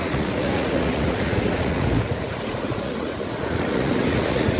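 Small waves breaking and washing up over a sandy beach, a steady rushing wash of surf.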